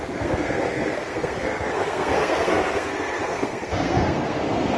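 Waves washing up on a sand beach, with wind buffeting the microphone. The wash dips briefly a little before four seconds in, then comes back louder.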